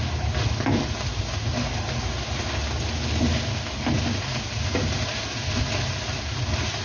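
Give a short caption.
Egg fried rice sizzling in a wok as it is stir-fried with a wooden spatula, with a few sharp knocks against the pan.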